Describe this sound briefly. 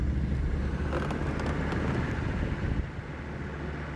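Mercedes-Benz G-Class engine running steadily as the SUV creeps over a wooden narrow-gauge railway bridge, with a few sharp knocks along the way.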